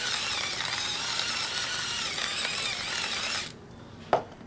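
Salt mill grinding sea salt over raw chicken pieces, a steady grinding that stops abruptly about three-quarters of the way through, followed by a single short knock.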